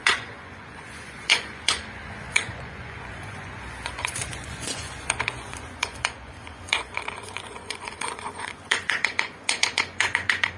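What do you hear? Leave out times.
Small hand pick's metal blade striking and scraping into stony gravel ground, with sharp clicks of metal on stone.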